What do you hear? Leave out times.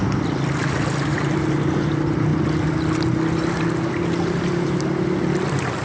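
Small waves lapping at the shore, with wind on the microphone.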